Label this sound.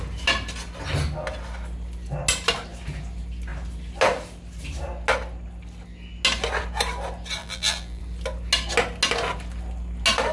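spoon stirring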